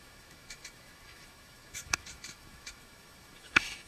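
A few short, sharp clicks and knocks over a faint steady hiss: one about two seconds in, a louder one near the end, with a few lighter ticks between.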